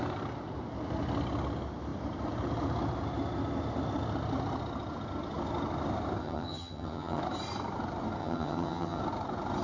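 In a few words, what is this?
diesel locomotive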